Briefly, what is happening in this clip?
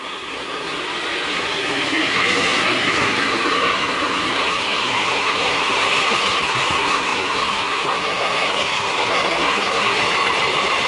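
Express passenger train of ICF coaches running past at speed: a steady loud rush of steel wheels on the rails.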